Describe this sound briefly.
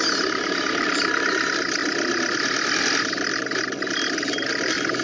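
Electric motors and geartrains of scale RC crawler trucks whining as they creep over rough dirt, the pitch rising and falling with the throttle.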